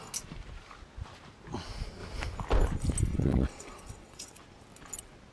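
A bunch of car keys jangling, with a loud thump about two and a half seconds in and light clinks of the keys after it.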